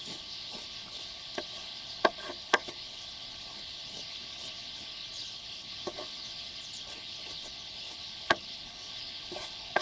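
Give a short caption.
Chef's knife knocking and scraping on a wooden cutting board while roasted poblano peppers are cut open and scraped clean: about a dozen sharp taps in scattered clusters, over a steady high background hiss.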